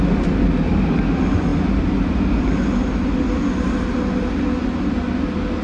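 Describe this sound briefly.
Subway train running along a station platform, heard from the driver's cab: a steady low rumble of wheels on rail and running gear.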